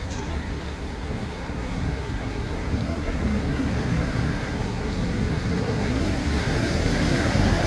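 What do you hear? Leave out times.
City street traffic: cars, buses and trucks passing in a steady wash of road noise that swells and fades.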